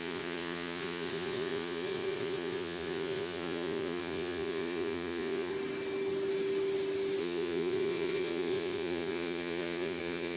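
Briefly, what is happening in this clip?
Fakir Deluxe Öko Line 9800S carpet-washing machine, a wet spray-extraction vacuum, running with a loud, steady whine as its narrow upholstery nozzle works over a fabric sofa.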